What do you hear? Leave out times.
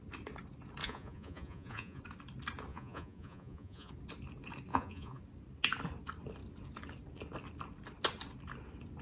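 Close-up mouth sounds of a person eating boiled pork hock by hand: chewing, biting and wet smacks, with scattered clicks.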